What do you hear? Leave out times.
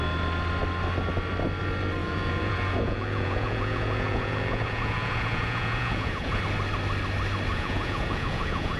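Police motorcycle riding fast with its siren on, switching between a two-tone call and a fast warbling yelp over steady engine and road noise. The engine pitch climbs several times as it accelerates.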